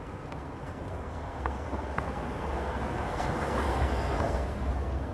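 A motor vehicle passing on the street, its tyre and engine noise growing louder to a peak about three to four seconds in, then fading. Faint footsteps tick through it.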